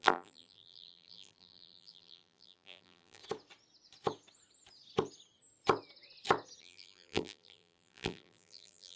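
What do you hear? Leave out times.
Chopping strokes against a wooden board, most likely a knife cutting through food onto the board.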